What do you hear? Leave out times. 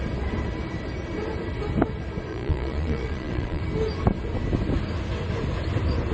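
Loaded freight train of covered hopper cars rolling past: a steady rumble of steel wheels on the rails, with a few sharper clacks. Faint thin squeal tones from the wheels sit over the rumble.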